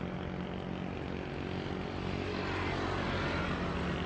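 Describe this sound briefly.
Twin-engine widebody jet airliner on final approach, its engines making a steady low rumble with a hiss that swells and shifts as it comes in.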